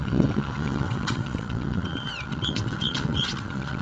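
Massey Ferguson 385 tractor's diesel engine working hard as it pulls an 11-tine cultivator through hard ground in third gear low range, heard from a distance as a steady rumble. About halfway through, a bird gives a falling whistle followed by three short chirps.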